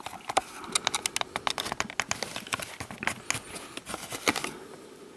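Rustling of a clear plastic bag and a rapid string of sharp clicks and taps as battery cells and a plastic drill battery casing are handled, thinning out and getting quieter towards the end.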